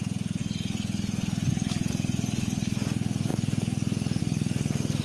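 Small motorcycle engine running steadily while riding, a fast, even pulsing drone.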